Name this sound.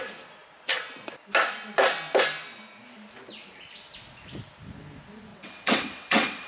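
hammer and drill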